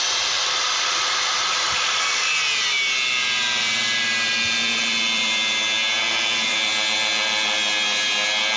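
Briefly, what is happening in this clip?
Angle grinder with a cut-off disc cutting through the rusted metal of a water tank: a steady, loud grinding screech with the motor's whine underneath.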